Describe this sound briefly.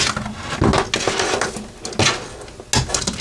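Handling noise from the wire harness and case of an ATX computer power supply: irregular rustles, clicks and light knocks as the bundle of plastic-sheathed wires is pulled and worked free of its brackets.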